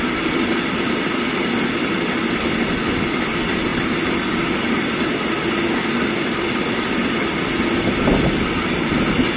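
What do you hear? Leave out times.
Freight train of high-sided open wagons rolling past on the rails: a steady rumble and rattle of wheels and wagon bodies.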